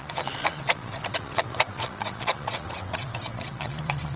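Chrome lug nut covers being twisted off a truck wheel by hand, making a quick, irregular run of sharp clicks and clinks over a steady low hum.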